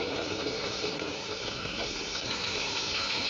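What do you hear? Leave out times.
Roundhouse Fowler live-steam garden-railway locomotive running with a short passenger train.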